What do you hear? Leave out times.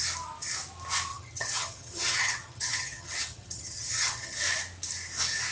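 Fingers rubbing and tossing dry chapati crumbs and flour in a steel bowl: faint, irregular rustling and scraping strokes, over a faint low hum.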